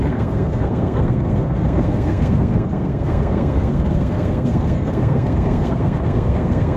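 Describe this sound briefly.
Express train running steadily, its running noise mixed with wind buffeting the microphone.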